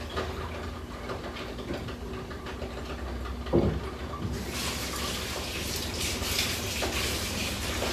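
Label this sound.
water tap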